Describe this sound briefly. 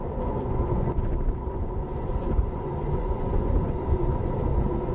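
Steady wind rush and tyre rumble picked up by an action camera riding on a road bike that rolls along at speed.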